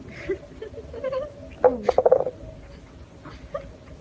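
A sharp click about two seconds in, then a short burst of high, squeaky, muffled giggling through closed lips from a girl whose mouth is full of water.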